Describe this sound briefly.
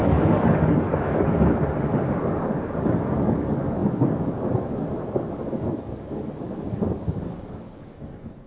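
Thunder.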